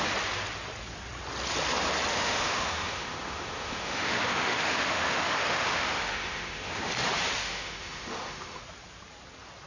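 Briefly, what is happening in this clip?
Ocean surf washing up a beach.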